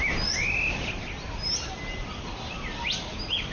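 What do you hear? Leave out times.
Several birds calling and singing: many short whistled chirps and slurred notes, some rising and some falling, over a low background rumble.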